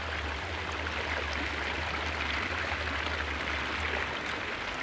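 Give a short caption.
Thousands of baby hybrid magur catfish churning and splashing at a pond's surface as they feed: a dense, steady patter of countless small splashes.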